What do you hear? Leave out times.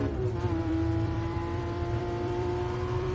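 Porsche 997 GT3's naturally aspirated flat-six at full throttle, heard from inside the cabin.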